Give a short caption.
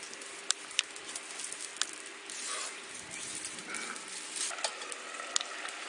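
Sparse crackling and rustling from a straw-and-twig fire in a clay chulha as dry straw is fed in under a lidded pan, with a faint steady hum underneath.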